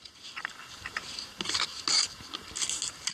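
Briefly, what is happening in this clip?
Close rubbing and scraping.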